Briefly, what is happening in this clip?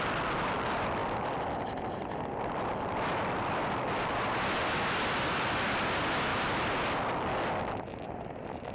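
Loud, steady rush of wind over the microphone of a camera mounted on a small plane in flight, mixed with the plane's engine and propeller noise.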